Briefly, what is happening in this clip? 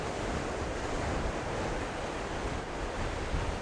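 Ocean surf breaking and washing up the beach: a steady rush that swells and eases, with low wind rumble on the microphone.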